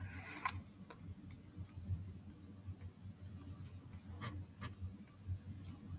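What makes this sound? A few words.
computer mouse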